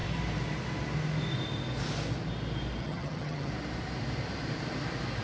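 Steady low rumble of background noise, with a marker writing on a whiteboard: a short scratchy stroke about one and a half seconds in and a few faint squeaks.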